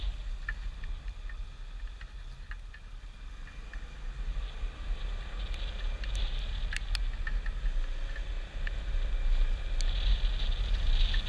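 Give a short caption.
Yamaha XMAX 300 scooter being ridden on a wet road: a steady low rumble of wind and engine with a hiss from the wet tyres.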